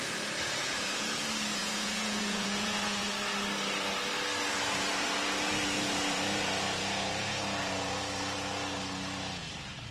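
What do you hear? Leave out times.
Free-class (2.5 t) pulling tractor, the 'Green Monster', at full throttle through its pull.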